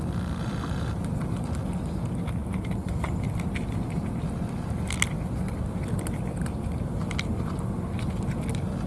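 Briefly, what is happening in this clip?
Cats eating cat food from plastic trays, with scattered crunching clicks and taps, over a steady low background rumble.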